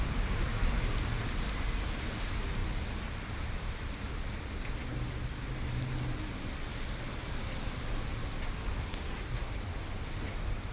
Toucheng Township, Yilan County - Rainy Day
Rainy Day, Sitting in the square in front of the temple, The traffic soundst, Binaural recordings, Zoom H4n+ Soundman OKM II
Toucheng Township, Yilan County, Taiwan, 7 November, ~14:00